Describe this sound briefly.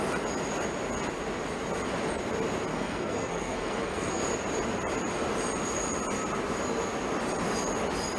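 New York City subway train running over a steel elevated structure: a steady rumble and rattle of wheels on track.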